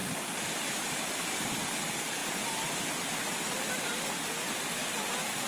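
Small stream rushing over a rocky step in a steady white-water cascade.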